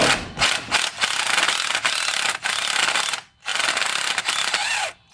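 Cordless power drill with a socket spinning out the small bolts of a driveshaft flange: a long run of about four seconds, a brief stop, a second run of about a second and a half, then a short burst at the end.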